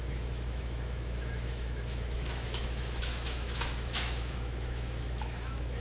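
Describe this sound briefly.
Baseball trading cards flicked and slid against one another by hand.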